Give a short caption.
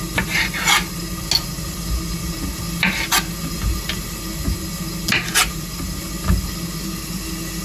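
Kitchen utensil sounds: a utensil clinking and scraping against dishes or a pan with scattered sharp clicks.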